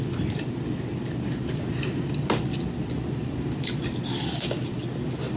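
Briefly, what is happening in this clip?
Close-miked chewing and mouth sounds of someone eating a bacon, egg and cheese omelette, with scattered short sharp clicks over a steady low hum.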